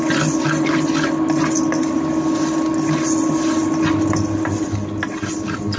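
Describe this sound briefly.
Wooden spatula stirring and scraping moong dal lentils around a steel karai as they dry-roast, the grains rattling and hissing against the metal with many small clicks.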